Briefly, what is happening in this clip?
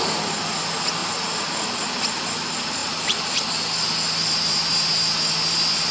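Steady, high-pitched chorus of insects trilling.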